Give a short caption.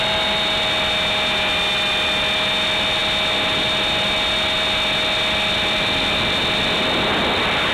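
Blade 400 electric RC helicopter's brushless motor and gear train running with a steady high whine over dense rotor-wash noise, very loud from the camera mounted on the helicopter. The whine shifts slightly in pitch a couple of times.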